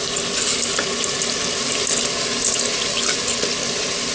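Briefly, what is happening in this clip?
Chicken sizzling as it fries in the multicooker bowl, a steady hiss with scattered crackles.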